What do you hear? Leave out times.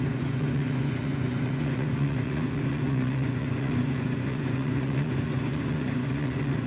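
New Holland CX740 combine harvester running steadily while cutting winter barley: a constant engine and threshing drone that holds the same pitch and level throughout.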